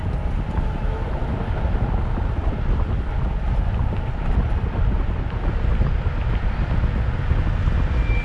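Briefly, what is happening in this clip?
Wind rushing over a head-mounted camera microphone on an electric mountain bike ridden at speed, a steady low rumble.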